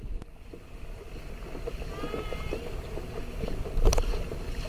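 Water rushing and splashing around inflatable kayaks moving fast through choppy sea, with wind on the microphone. One sharp splash or knock about four seconds in.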